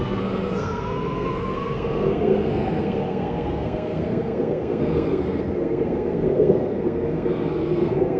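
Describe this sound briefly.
Sydney Metro Alstom Metropolis train pulling out of the station.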